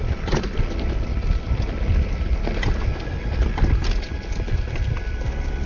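Mountain bike riding down a rough dirt trail: steady wind noise on the microphone over scattered knocks and rattles from the bike and tyres on the rough ground.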